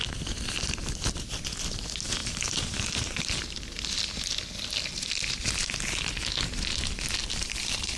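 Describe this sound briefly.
Rubber gloves rubbing and crinkling close to the ears of a binaural microphone.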